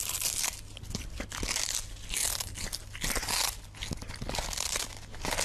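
A kitten chewing a small whole fish held in its paws: wet, crunching bites about twice a second.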